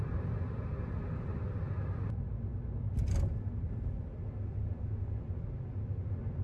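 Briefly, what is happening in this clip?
Road and engine noise inside a car's cabin at highway speed: a steady low rumble.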